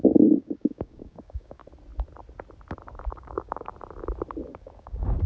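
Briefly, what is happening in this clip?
Empty stomach growling from hunger.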